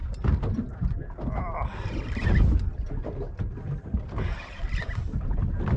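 Wind buffeting the microphone and water slapping against a small boat's hull, with scattered knocks and clicks from rod-and-reel handling while a heavy fish is played.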